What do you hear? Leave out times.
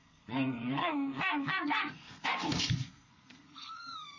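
Dog barking and yipping in about seven short, irregular bursts.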